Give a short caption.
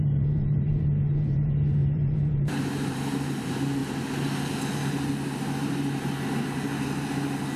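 Steady running of heavy farm-machinery diesel engines during harvest, with a constant low engine hum.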